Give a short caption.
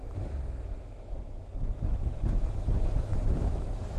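Wind buffeting the microphone of a moving motorcycle in gale-force gusts.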